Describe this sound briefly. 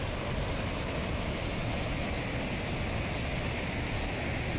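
Steady rush of a river's flowing water and a small waterfall, an even noise at a constant level.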